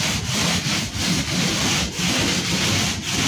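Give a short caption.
Paint roller rolling wet paint onto a wall in back-and-forth strokes.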